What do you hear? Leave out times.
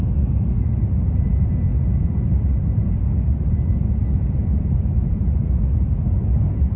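Shinkansen bullet train heard from inside the passenger carriage: a steady low rumble of running noise.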